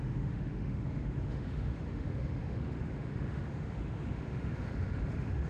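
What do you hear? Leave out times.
Steady low outdoor rumble of wind on the microphone mixed with distant traffic.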